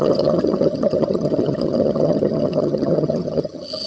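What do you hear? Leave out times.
Scuba diver breathing through a regulator underwater. Three slow breath cycles.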